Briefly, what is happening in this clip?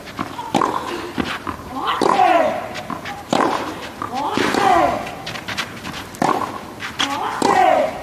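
A long clay-court tennis rally.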